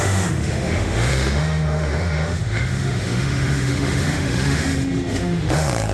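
Motocross bike engines racing, revving up and down so the engine note keeps rising and falling as the bikes accelerate and ease off over the sand track.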